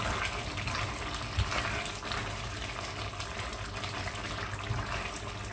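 Chickpea and potato curry bubbling in the pot, its heat just turned off, over a steady low hum. A single short knock comes a little under one and a half seconds in.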